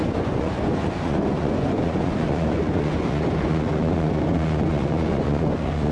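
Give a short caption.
Motorcycle engine and wind rush at road speed.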